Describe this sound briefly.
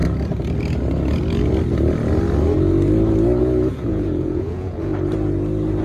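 Four-wheeler (ATV) engine running under throttle.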